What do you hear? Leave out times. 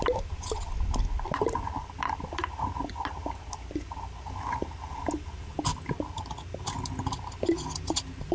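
Close-miked ASMR mouth sounds: irregular soft wet clicks and smacks, over a faint steady low hum.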